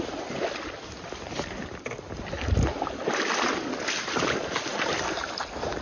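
Shallow stream water splashing and sloshing as a person wades quickly through it, with a heavy bump about two and a half seconds in and scattered knocks and brushing on the microphone. It is loudest from about two and a half to four and a half seconds in.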